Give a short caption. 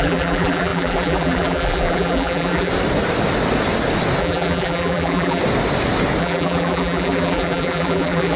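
Mountain trout stream's water running over rocks, a steady continuous rush with no breaks.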